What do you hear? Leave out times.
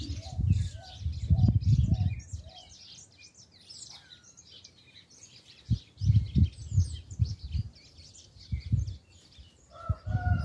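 Many small birds chirping and singing over each other throughout.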